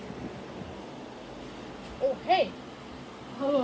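Two short, high-pitched voice calls, each rising and falling in pitch, about halfway through and near the end, from a person voicing a plush-toy character. Between them there is only a faint steady background.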